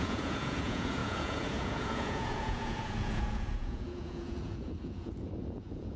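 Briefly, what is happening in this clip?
Trains passing at speed, a steady rumble of wheels on rail with clickety-clack and some squealing overtones.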